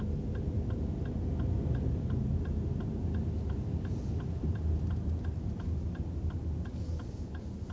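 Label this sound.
turn signal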